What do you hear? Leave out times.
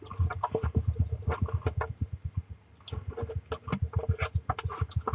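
Hedgehog chewing dry biscuit food and shuffling about on a wooden floor.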